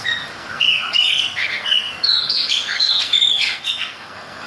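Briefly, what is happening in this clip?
Chopi blackbird (Gnorimopsar chopi) singing: a rapid string of loud, clear whistles and chirps, broken by short pauses.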